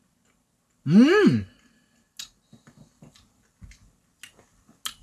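Two short wordless vocal sounds from a young man reacting to the taste of yogurt ice cream cake, the second louder, its pitch rising and then falling. Faint scattered clicks follow.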